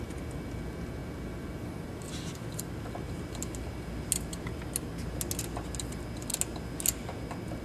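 Light metallic clicks and rattles of a roller timing chain being handled and seated over the cam sprocket by hand, scattered and bunched together in the middle, over a steady low hum.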